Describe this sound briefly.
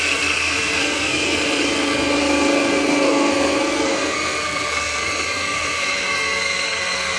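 Large old 220-volt DC motor spinning freewheel, its whine of several tones falling slowly in pitch as it runs down, over a mechanical rushing hiss.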